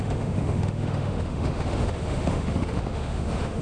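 2011 Harley-Davidson Electric Glide's V-twin engine running steadily at highway cruising speed through Screaming Eagle pipes, mixed with gusty wind buffeting the microphone.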